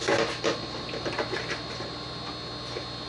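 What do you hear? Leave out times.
Irregular clicks, knocks and light clatter of plastic being handled: an empty plastic milk jug set into a plastic tub and shifted about, over a faint steady hum.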